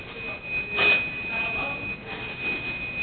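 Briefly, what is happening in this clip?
A steady high-pitched whine over faint, uneven background noise, with brief faint voices now and then.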